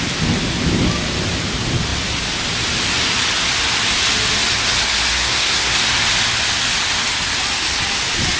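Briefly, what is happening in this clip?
Heavy thunderstorm rain pouring steadily on the street.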